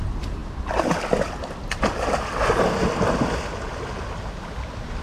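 Water splashing and sloshing as a German Shepherd wades in and swims, with a few sharp splashes in the first couple of seconds.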